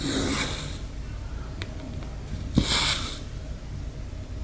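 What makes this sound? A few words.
thread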